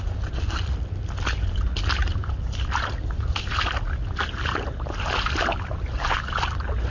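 Footsteps on a waterlogged, muddy forest trail, wet squelches and splashes at a steady walking pace of about two steps a second.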